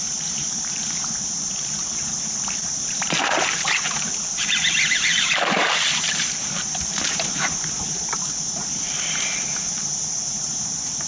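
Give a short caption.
A small hooked fish splashing at the water's surface as it is reeled in.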